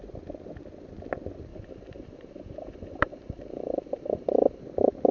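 Muffled underwater sound heard through a camera's housing: bursts of bubbling and gurgling that come thicker in the second half, with scattered sharp clicks.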